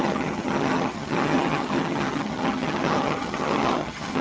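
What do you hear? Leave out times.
Snowboard sliding and carving over groomed snow: a rough scraping hiss that swells and fades with each turn, mixed with wind buffeting the camera microphone.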